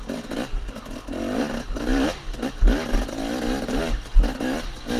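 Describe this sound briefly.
KTM 250 XC two-stroke dirt bike engine revving up and down constantly under hard riding, with clatter and knocks from the bike pounding over a rough woods trail.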